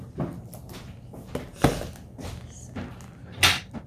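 Scattered light knocks and taps of a book being handled and laid on a wooden table, with a short rustle of its plastic wrapping being picked at near the end.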